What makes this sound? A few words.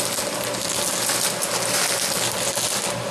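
plastic bag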